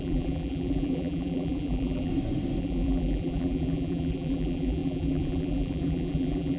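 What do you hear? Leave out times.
Steady low rumble and hum of a Boeing 777-200's engines at taxi idle, heard from inside the passenger cabin as the airliner rolls slowly along the ramp.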